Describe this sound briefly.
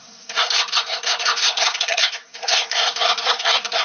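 A bastard file rasping across the steel edge of a Tramontina machete in quick repeated strokes, taking off metal to raise an edge.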